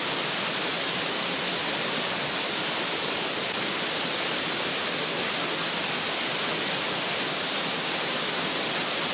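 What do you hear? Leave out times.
Kaminari-daki waterfall, a large plunge of water crashing down into its pool, making a steady, unbroken rush.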